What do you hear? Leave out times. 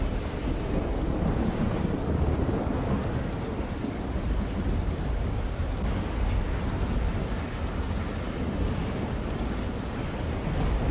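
Steady heavy rain hissing down.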